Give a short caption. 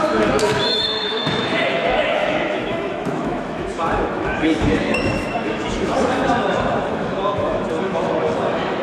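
Floorball game in a reverberant sports hall: players shouting to each other amid frequent sharp clacks of sticks and the plastic ball, with brief high squeaks of shoes on the wooden floor.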